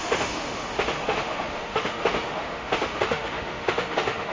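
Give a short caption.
JR Freight EF210 electric locomotive and its long train of container wagons passing close by.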